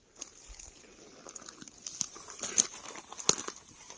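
Footsteps crunching on dry grass, pine needles and twigs: irregular crackles and crunches of walking on a dry forest floor, the loudest about three and a half seconds in.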